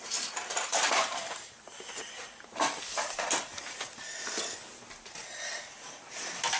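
Plastic Lego pieces clacking and clattering as they are handled: a series of separate sharp clicks, the loudest about half a second in and a quick cluster near the end.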